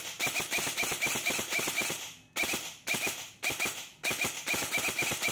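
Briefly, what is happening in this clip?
Airsoft electric rifle (AEG) with a programmable ETU firing in binary trigger mode, one shot on each trigger pull and another on each release.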